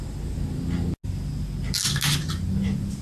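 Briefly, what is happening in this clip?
Scissors snipping open a plastic single-use sauce packet.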